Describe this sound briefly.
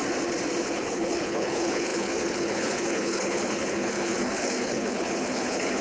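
Jet airliner's General Electric GEnx-1B turbofans running steadily at low taxi thrust on a Boeing 787-8, a continuous engine hum and rush with no change in level.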